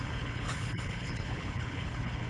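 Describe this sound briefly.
Steady machine-like hum over constant outdoor background noise.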